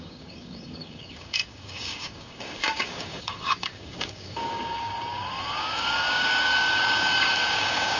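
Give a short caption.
Light metal clinks and clicks as the parts of a small camping stove and a metal mug are handled and fitted together.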